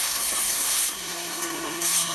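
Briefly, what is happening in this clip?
Hydraulic briquetting machine for metal chips running: a steady hum from its hydraulic pump motor under a continuous scraping rattle of metal chips.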